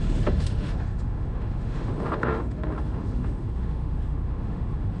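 Fishing boat's engine running with a steady low rumble, with wind on the microphone.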